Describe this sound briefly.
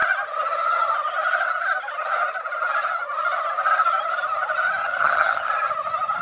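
A dense breeding chorus of many Korean brown frogs calling together at a pond, their overlapping calls merging into one continuous, unbroken din. This is the spring spawning gathering, when the males call in numbers.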